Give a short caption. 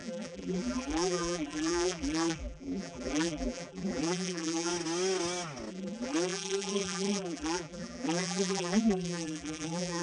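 Dirt bike engine revving up and down over and over as the rider accelerates, shifts and backs off around the track, heard close up on board.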